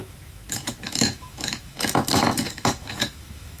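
A small pump spray bottle of isopropyl alcohol spritzed several times, in short separate bursts of spray, to activate an alcohol-activated makeup palette.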